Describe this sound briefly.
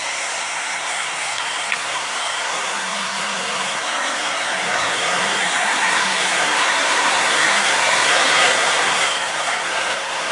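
A single-car KiHa 120 diesel railcar pulling away, its diesel engine rising in pitch as it accelerates.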